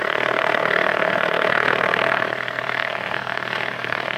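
Propeller engine of a small circular-wing airplane running steadily with one droning tone, under the hiss of an old newsreel soundtrack.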